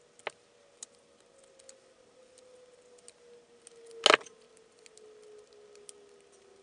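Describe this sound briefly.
Scattered sharp clicks and clinks of hands working with heat-shrink tubing, a plastic parts tray and a pair of tongue-and-groove pliers used to stretch the tubing open.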